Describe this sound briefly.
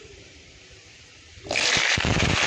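Chopped green chillies and onion dropped into hot coconut oil with spluttered mustard seeds in an aluminium wok: after a short quiet stretch, a sudden loud sizzle with crackling pops starts and slowly eases.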